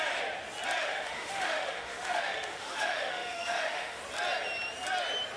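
Concert crowd chanting in unison, a short shout repeated about twice a second. A thin high whistle sounds over it in the second half.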